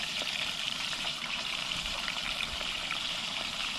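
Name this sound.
frying fish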